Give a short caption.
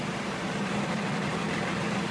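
Narrow-gauge diesel locomotive's engine running steadily.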